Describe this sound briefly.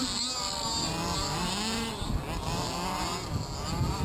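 Small two-stroke petrol engines of large-scale (1/5-scale) RC cars running on the track, their pitch rising and falling with the throttle, more than one engine at a time.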